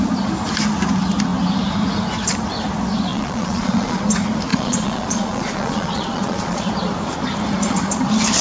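A cat chewing on plant leaves, with scattered small, sharp crunches and clicks over a steady low hum. Near the end the leaves rustle in a denser crackle.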